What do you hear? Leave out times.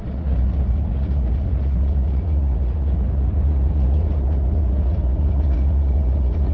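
Small aluminum boat's engine running with a steady low rumble.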